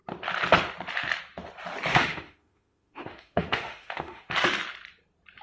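Cardboard box being opened and handled: its flaps pulled, rustling and scraping in a few bursts with sharp thuds, then fainter handling as a plastic vitamin bottle is lifted out near the end.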